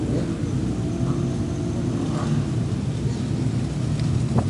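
A large group of motorcycles riding slowly in procession, their engines running together in a low, steady rumble.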